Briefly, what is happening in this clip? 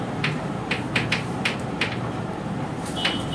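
Chalk writing on a blackboard: an irregular run of short taps and scratches as each letter is stroked onto the board.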